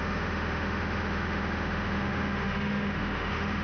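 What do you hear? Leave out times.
A warning beeper sounds in short beeps.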